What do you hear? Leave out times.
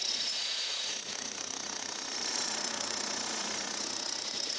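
Hand-held electric demolition hammer (concrete breaker) running continuously as it breaks up concrete.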